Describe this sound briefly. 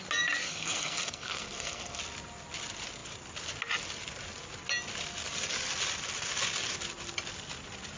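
Cooked rice being scooped by hand into foil-lined food pouches: steady rustling of rice and crinkling bag material, with a few sharp clicks scattered through.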